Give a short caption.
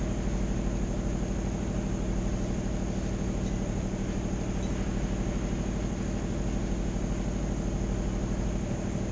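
A sailboat's auxiliary engine running at a steady speed, a constant hum with a low rumble beneath it.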